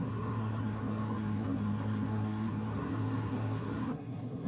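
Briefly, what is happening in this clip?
Ferrari 360 Challenge Stradale's flat-plane V8 idling steadily, blipped in short revs that rise and drop back.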